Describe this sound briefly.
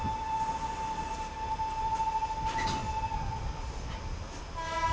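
Train horns at a railway station.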